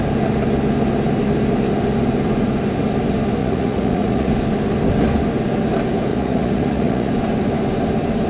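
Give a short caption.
Steady road and engine noise of a car cruising at an even speed, heard inside the cabin: a constant hum, with a couple of faint brief knocks from the road.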